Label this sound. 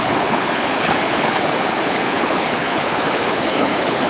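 ocean surf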